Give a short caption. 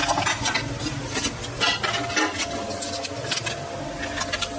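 Hands handling a sheet of thin plastic photosensitive dry film and tape on a cutting mat: scattered light clicks, taps and rubbing over a faint low hum.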